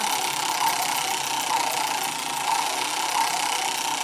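Large upright game-show prize wheel spinning fast, its rim clattering past the pointer in a rapid, steady rattle.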